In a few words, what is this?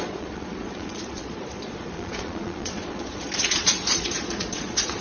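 plastic packet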